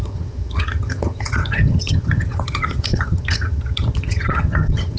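Wet mouth sounds right at the microphone: irregular clicks and smacks of a hard candy being sucked and licked.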